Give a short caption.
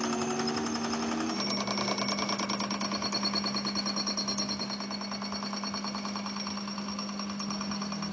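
Metal lathe running with a cutting tool facing the side of a large steel gear: a steady hum with a rapid rattle of the cut.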